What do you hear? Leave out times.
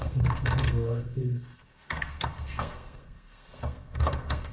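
A door being tried: a run of sharp clicks and knocks from a handle and latch being worked.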